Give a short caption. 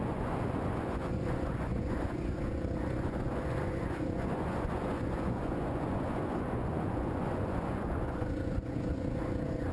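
Dirt bike engine running as the bike rides along a rough dirt track. The engine note drifts up and down with the throttle, under heavy wind and rumble on the microphone.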